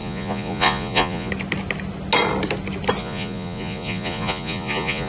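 Metal cutlery clinking and knocking against bowls: scattered light clinks, with two louder knocks about one second and two seconds in.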